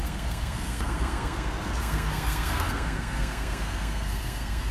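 Steady low rumbling noise, swelling slightly about two to three seconds in.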